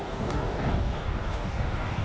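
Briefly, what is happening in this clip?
Wind buffeting the camera microphone in a steady low rumble, with surf washing on the beach behind it.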